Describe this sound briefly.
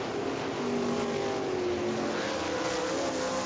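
Several 410 sprint cars racing, their methanol-burning 410-cubic-inch V8 engines revving hard. The engine pitch keeps rising and falling as the cars lift for the corners, accelerate off them and pass.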